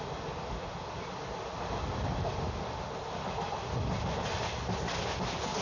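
ICF passenger coach running on the rails: a steady rumble, with the clickety-clack of the wheels over rail joints turning louder and sharper about three and a half seconds in.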